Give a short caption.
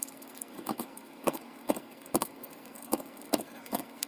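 Small cardstock cards and paper pieces being handled, folded and set down on a wooden tabletop: faint rustles and scratches.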